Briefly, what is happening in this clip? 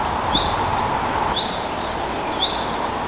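Small birds singing outdoors.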